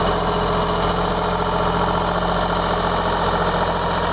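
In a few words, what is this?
tractor engine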